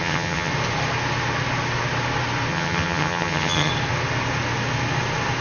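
Milling machine spindle running steadily in high gear while a drill spots a hole in a steel block, with a brief high squeal about three and a half seconds in as the bit cuts.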